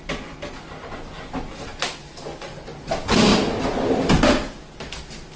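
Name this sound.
pull-out shelf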